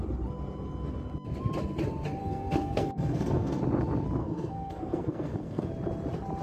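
Passenger train running, heard from a carriage window: a steady rumble with irregular clacks from the wheels on the rails. Over it sits a high tone that holds and then jumps between a few pitches.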